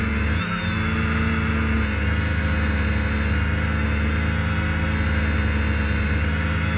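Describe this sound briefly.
DJI Phantom quadcopter's motors and propellers buzzing steadily, picked up by the camera mounted on the drone itself. The pitch wavers slightly as the motors change speed.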